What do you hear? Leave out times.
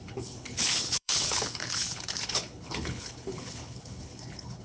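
Checkout-lane background noise with a steady low hum, scattered clicks and rustling.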